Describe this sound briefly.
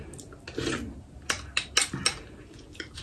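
A ceramic spoon clinking and scraping against a small ceramic bowl and plates in a quick, uneven series of sharp clicks.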